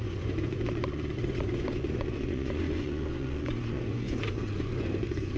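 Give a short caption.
1984 Suzuki DR100's small single-cylinder four-stroke engine running under way.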